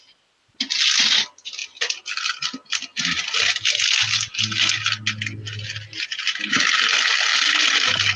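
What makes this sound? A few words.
plastic bag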